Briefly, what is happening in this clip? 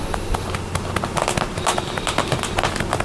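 Irregular crackling clicks as a hand strokes a cat's thick fur.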